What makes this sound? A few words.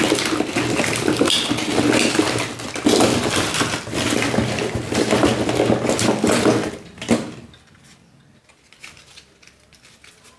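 rattle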